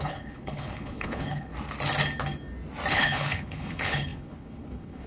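Crisp fried namak pare, made from potato and semolina, tipped from a steel bowl into a white bowl: the hard pieces clatter and rattle against the bowl and each other in several short pours, stopping about four seconds in.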